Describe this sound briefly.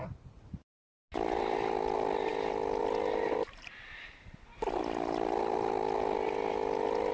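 A bull elk's call.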